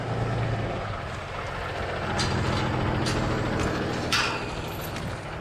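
A 16-ton single-axle wrecker's diesel engine running steadily as the truck drives, with three sharp knocks or rattles in the second half.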